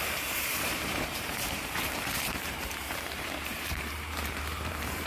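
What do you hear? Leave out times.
Airblown inflatable's blower fan running as the nylon figure fills with air, with the fabric rustling and crinkling.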